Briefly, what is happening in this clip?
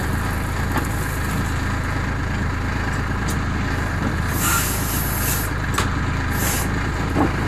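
Branson compact tractor's diesel engine running steadily as its rear backhoe digs frozen gravel.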